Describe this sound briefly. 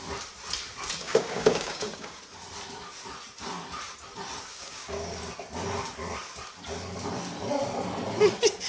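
A chocolate Labrador and a pit bull puppy playing tug-of-war over a plush toy, with play growling and many short scuffling knocks throughout.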